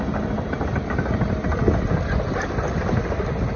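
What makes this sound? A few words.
wind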